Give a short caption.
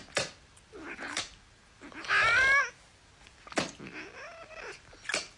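Tabby cat meowing in a string of about seven drawn-out calls that slide up and down in pitch.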